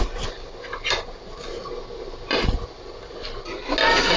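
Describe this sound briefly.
Steel ladle and aluminium cooking pot clinking together in a handful of separate sharp knocks.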